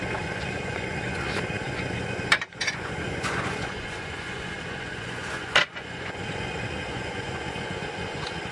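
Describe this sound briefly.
Portable gas camping stove burner running steadily under a pot of sliced rice cakes that is coming to a foaming boil. A few sharp clicks or knocks stand out over it.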